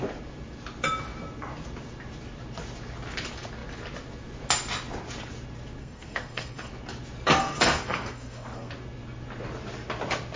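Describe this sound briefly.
Spoon and spatula clinking and scraping against a glass bowl as thawed grated cassava is scooped out of a plastic bag.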